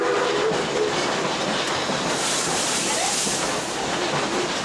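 A riding train car clattering and rattling over the track behind 1916 2-6-2 Prairie-type steam locomotive No. 4. The locomotive's steam whistle dies away in the first half-second, and a high hiss comes up about two and a half seconds in and lasts about a second.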